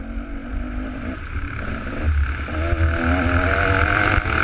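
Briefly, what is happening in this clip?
Two-stroke motocross bike's engine being ridden hard on a dirt track.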